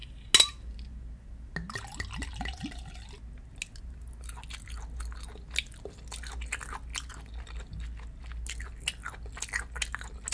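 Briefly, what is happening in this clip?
Close-miked eating: chewing and small clicks of chopsticks and food throughout.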